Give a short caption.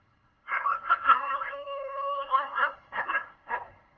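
Stray dogs whining in high, wavering cries, in two spells.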